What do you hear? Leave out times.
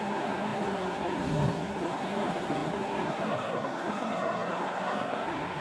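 Handheld propane torch burning with a steady hiss of the flame, turned up high enough to give too much heat.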